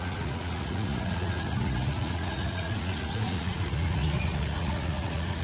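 A motor running with a steady low hum.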